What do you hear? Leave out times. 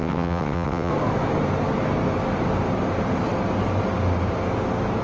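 MTR M-Train running in the tunnel, heard from inside the car: a steady rumble as it slows into the station.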